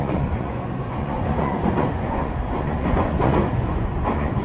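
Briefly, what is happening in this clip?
A local train running along the line, heard from inside the carriage: a steady rumble with irregular knocks as the wheels clatter over rail joints (gatan-goton).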